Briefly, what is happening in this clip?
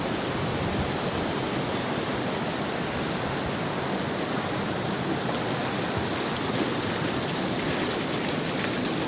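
Shallow mountain stream rushing over pebbles and stones, a steady, unbroken rush of water.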